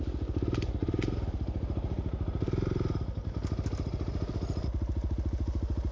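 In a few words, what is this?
motorcycle engine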